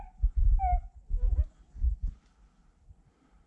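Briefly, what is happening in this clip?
A bluetick beagle baying on a cottontail's scent. It gives several long, wavering bawls.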